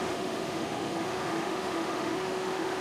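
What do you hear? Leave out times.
Wet street sweepings and sludge pouring through a grate into a washing plant's feed hopper, a crackling rush of slurry.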